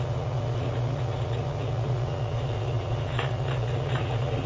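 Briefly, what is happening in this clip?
A sheet of paper being folded and creased by hand, with scattered crisp rustles and crackles, over a loud steady low hum.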